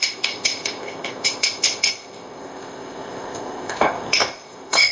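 A utensil clinking rapidly against a mixing bowl while stirring thick, stiffening powdered-sugar icing: about four sharp, ringing clinks a second for two seconds. Then two knocks about four seconds in and a short clatter near the end.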